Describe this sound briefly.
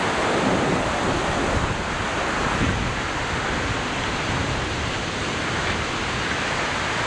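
River rapids rushing over rock in a steady, loud whitewater roar, with gusts of wind buffeting the microphone.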